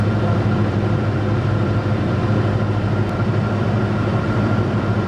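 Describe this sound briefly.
Robin DR400 light aircraft's piston engine and propeller droning steadily in cruise, heard inside the cockpit.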